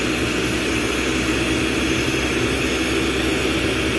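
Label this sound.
torch flame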